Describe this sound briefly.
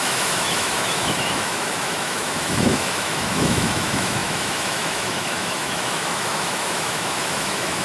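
Steady rushing of river water.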